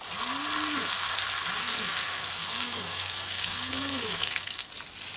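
Garden hose spraying water onto a runner's nylon rain jacket, a steady hiss that drops away near the end. Short wordless vocal sounds come through underneath it several times.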